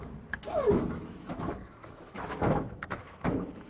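Electric pallet truck being driven up a metal flap into the storage box under a trailer: a run of irregular knocks and clunks, with a short falling squeak about a second in.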